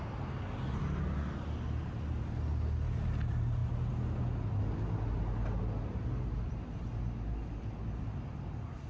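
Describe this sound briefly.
Background noise at a noodle stall's cooking counter with a few sharp clinks of crockery and utensils, two of them loud.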